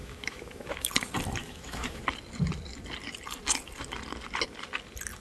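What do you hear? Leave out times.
Close-miked eating sounds: a person biting into and chewing large kimchi-filled dumplings, with many small mouth clicks and smacks throughout.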